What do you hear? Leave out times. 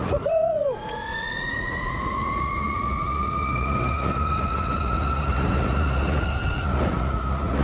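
72V electric dirt bike's motor and drivetrain whining under hard acceleration, from about 10 to over 50 mph.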